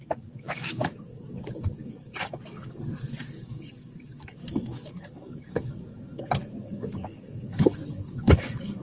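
Rod being cast from a fishing boat: a brief hiss about half a second in as the line goes out, with scattered light knocks and clicks of handling over a faint low rumble, and one sharper knock near the end.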